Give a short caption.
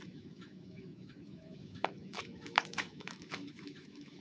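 Fingers pressing and kneading a lump of slime, giving a series of short, sharp sticky clicks and pops.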